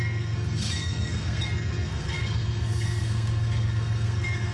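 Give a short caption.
A CSX freight train passing close.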